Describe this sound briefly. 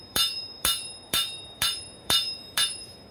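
Blacksmith's hand hammer striking a hot rail spike on an anvil.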